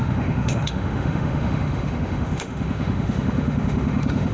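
A steady, finely pulsing engine hum runs throughout, like an engine idling. Over it come a few sharp metallic clicks as the leading shoe of a rear drum brake is lifted off its backing plate; the sharpest is about two and a half seconds in.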